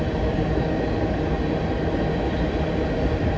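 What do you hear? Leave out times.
Covered hopper cars of a Union Pacific grain train rolling past, with a steady loud rumble and clatter of steel wheels on rail. A thin steady wheel squeal rides above the rumble.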